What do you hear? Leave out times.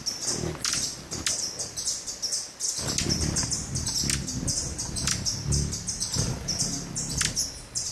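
Hummingbirds at a feeder.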